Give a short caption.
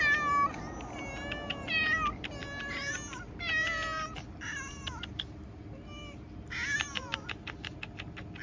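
Several stray cats meowing repeatedly, about seven calls in a row, some rising and falling in pitch. They are hungry cats begging for food.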